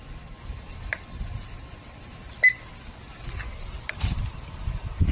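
Handheld infrared thermometer giving short, high single beeps as readings are taken: a faint one about a second in, then two clear ones about three seconds apart. A low rumble underneath grows louder near the end.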